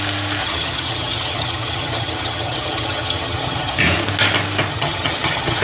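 Spaghetti in starchy pasta water bubbling and sizzling in a nonstick frying pan as the water boils down, with a steady low hum under it. About four seconds in comes a sharp clack, then a run of lighter knocks as a plastic spatula works in the pan.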